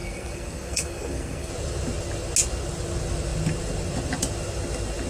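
Sharp metallic clicks of needle-nose pliers working a gudgeon-pin circlip into its groove in a Derbi D50B0 piston: two loud clicks about a second and a half apart, then a few fainter ticks.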